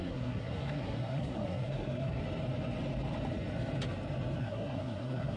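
Steady low rumble of traffic and street noise, with a faint click about three and a half seconds in.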